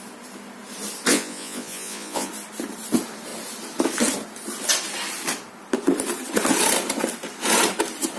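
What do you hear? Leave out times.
Cardboard box and packaging being handled and opened.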